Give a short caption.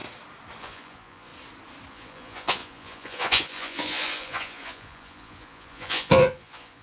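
Scattered knocks and metal clanks from heavy, rusty steel beams being handled and loaded into a van.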